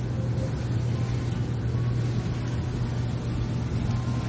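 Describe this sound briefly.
Steady low mechanical hum, like a motor or engine running without change, over a constant background rush.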